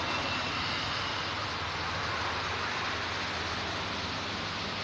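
Steady rushing noise with a low hum underneath, holding level throughout.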